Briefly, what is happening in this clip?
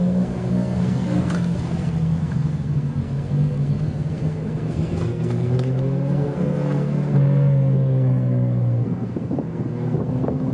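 Car engines running at low speed, their pitch rising and falling.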